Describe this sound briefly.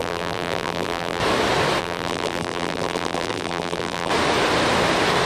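Rushing creek water cascading over rocks, a steady loud roar.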